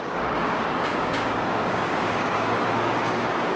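Steady city street traffic noise from cars on the road, with a low steady hum joining about a second in.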